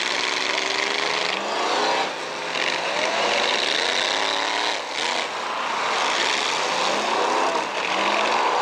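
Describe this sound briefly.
Several demolition derby cars' engines revving, their pitch rising and falling again and again, over a steady wash of noise.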